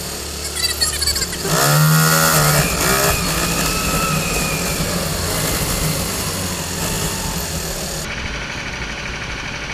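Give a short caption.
Go-kart engines running.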